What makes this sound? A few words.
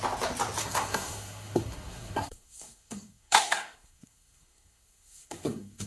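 plastic bottle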